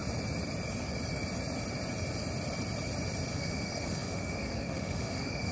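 Strong wind buffeting the microphone: a steady low rumble of wind noise.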